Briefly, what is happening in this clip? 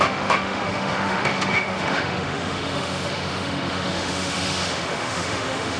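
Large tracked hydraulic excavators, a Cat 345 among them, running steadily on diesel while working concrete rubble.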